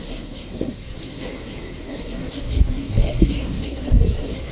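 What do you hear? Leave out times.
Pigeons flapping their wings in short, irregular bursts.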